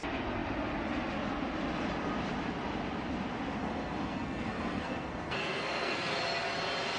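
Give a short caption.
Jet airliners on low landing approach, engine noise loud and steady.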